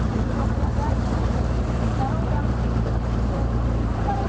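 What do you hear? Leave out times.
A ferry's engine running with a steady low drone, over the rushing, churning water of the propeller wash behind the stern.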